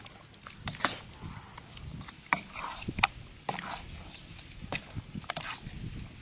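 Hand squelching raw chicken pieces through thick, wet batter in a metal bowl: irregular wet squishes and small slaps.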